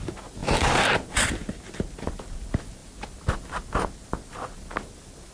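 Rustling and scattered light clicks and taps, with a louder rustle about half a second in: handling noise and movement of someone walking about with a handheld camera.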